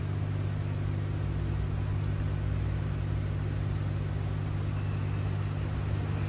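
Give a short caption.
Steady low machine hum over a faint hiss.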